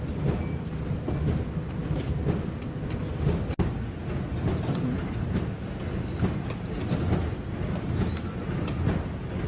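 Corrugated box folder-gluer running: a steady, loud low machine noise of belts and rollers, with frequent small clicks and clatter. The sound breaks off for an instant about three and a half seconds in.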